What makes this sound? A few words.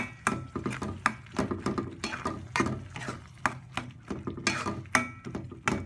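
spoon stirring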